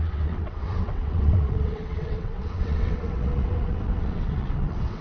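Pickup-based tuff truck's engine running at low speed, a steady low rumble heard from inside the cab, with a faint whine for a couple of seconds midway.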